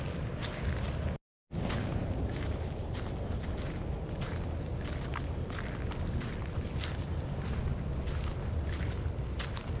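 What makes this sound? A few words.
footsteps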